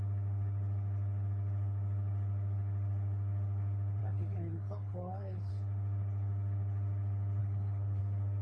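Milling machine running steadily with a strong, even low hum, its spindle turning a hole centre finder in a bore.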